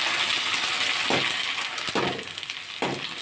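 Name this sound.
frying food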